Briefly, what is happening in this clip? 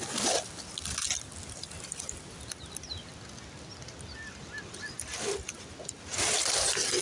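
Mostly near silence with a few faint clicks.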